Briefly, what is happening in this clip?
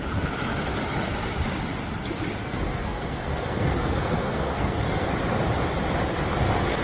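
Small waves surging in over a rocky shore and washing back among the rocks.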